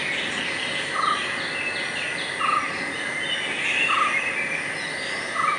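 Wild birds calling: a short note repeats about every second and a half, over scattered higher chirps and a steady faint high hum.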